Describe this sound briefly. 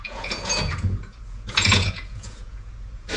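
Hand-tool handling on a wooden workbench: a screwdriver and small metal carburetor parts being picked up, set down and worked, giving scattered clicks, knocks and rubbing.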